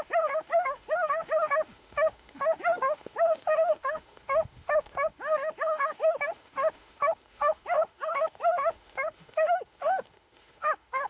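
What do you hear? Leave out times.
Beagles giving tongue in quick, overlapping yelps as they work a rabbit's scent line.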